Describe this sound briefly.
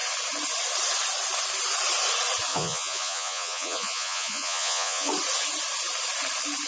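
Spatula stirring cooked dill leaves and mung dal in a steel pan, over a steady sizzling hiss, with a few light knocks of the spatula against the pan.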